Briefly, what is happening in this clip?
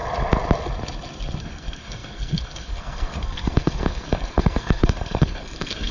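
Underwater sound on a coral reef picked up by a diving camera: a steady watery hiss with many scattered sharp clicks and crackles, and several heavier swirling, bubbling surges of water past the camera.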